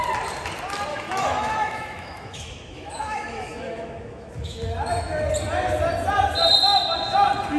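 Players and spectators calling out in a large gym, with a few thuds of a volleyball bouncing on the hardwood floor.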